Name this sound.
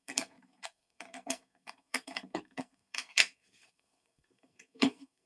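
sharpening stone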